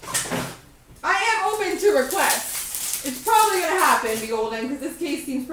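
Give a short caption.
Crackling and crinkling of a hockey card pack wrapper being torn open, along with handling of a cardboard card box: a run of short, sharp crackles.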